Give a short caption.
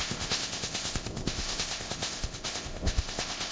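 Cosmetic laser firing rapid pulses onto a black carbon face mask during a carbon laser peel, giving a fast, even run of sharp snaps. The snapping comes from the laser striking the dark carbon; on bare skin it makes no such noise.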